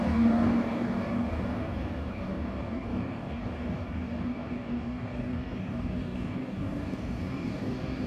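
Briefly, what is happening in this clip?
Electric-hauled double-deck regional train, led by a DB class 112 electric locomotive, running past on the rails and pulling away.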